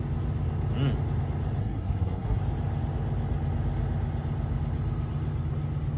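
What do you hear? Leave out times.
Semi-truck's diesel engine running steadily, a low drone heard from inside the cab.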